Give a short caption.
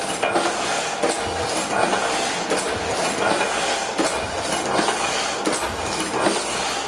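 Heidelberg Windmill platen letterpress running while printing, its gripper arms, platen and ink rollers cycling. It makes a steady metallic clatter of clicks with a regular low knock on each cycle.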